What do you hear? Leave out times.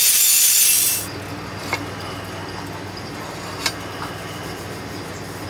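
Handheld angle grinder cutting and grinding a steel truck brake-shoe plate.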